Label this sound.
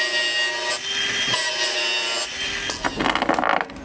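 angle grinder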